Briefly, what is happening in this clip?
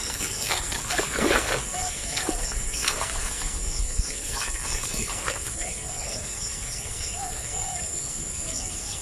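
Scattered splashes and sloshing in shallow water while a hooked snakehead is played on a spinning rod.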